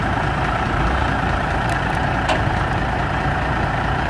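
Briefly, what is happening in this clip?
Semi truck's diesel engine idling steadily, with a few light clicks over the top.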